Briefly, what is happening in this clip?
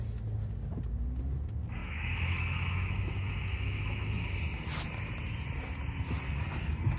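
Moving car's road and engine noise inside the cabin, a steady low rumble.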